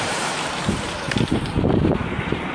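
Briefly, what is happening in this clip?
Steady rushing wind on the microphone with road noise, recorded while moving alongside a bunch of racing cyclists.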